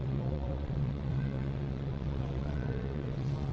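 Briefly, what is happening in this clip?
Steady urban background noise: a continuous low hum with traffic-like rumble, and faint distant voices of passers-by.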